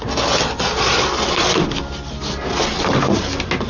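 Folding knife slitting packing tape on a cardboard box, a scraping rub for about the first second and a half. Then cardboard knocks and rubs as the box is handled and tipped over, with a few sharp knocks in the middle and near the end.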